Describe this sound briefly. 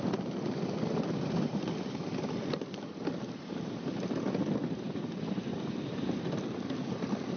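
DN iceboat sailing at speed over pond ice: a steady rush of wind buffeting the microphone, mixed with the runners running over the ice.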